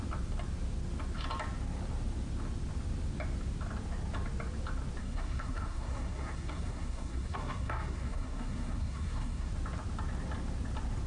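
A 1/4-28 tap being turned by hand into a drilled hole in a belt grinder's frame, cutting threads: irregular small clicks and short squeaks, over a steady low hum.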